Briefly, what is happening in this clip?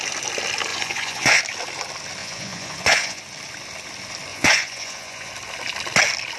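Anest Iwata DDP-120B air-operated double-diaphragm paint pump running on test after a repair. It gives a sharp pop at each stroke.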